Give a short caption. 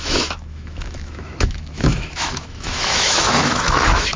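Roof-deck work: sharp knocks and scraping on wood.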